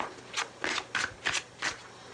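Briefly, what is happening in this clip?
A deck of cards being shuffled by hand.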